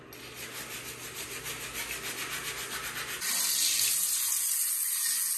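Green rubber-gloved hands rubbing together at a bathroom sink, a quick even rhythm of about five strokes a second, then a steady rush of tap water over them for the last two seconds.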